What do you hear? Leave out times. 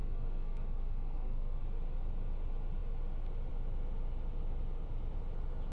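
Steady car noise heard from inside the cabin: a constant low engine and road rumble with a faint steady hum.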